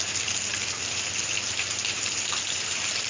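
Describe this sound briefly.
Steady rain falling in a thunderstorm: an even, constant hiss with scattered faint drop ticks.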